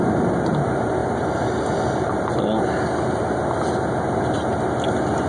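Steady low rumble of an idling car engine, with a few faint clicks and scrapes about two and a half seconds in.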